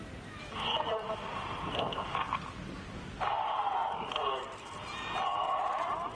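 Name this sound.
PA announcer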